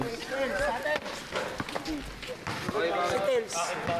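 Several people's voices talking and laughing over one another, unclear enough that no words come through, broken by a few sharp knocks.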